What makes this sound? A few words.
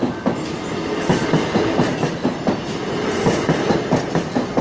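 train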